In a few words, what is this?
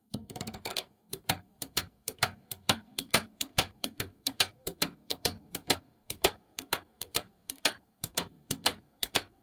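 magnet balls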